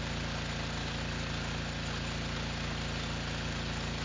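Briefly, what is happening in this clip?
Honda gas engine of a DeWalt pressure washer running steadily under load, driving a hydro-jetter hose that is clearing buildup from a kitchen drain line.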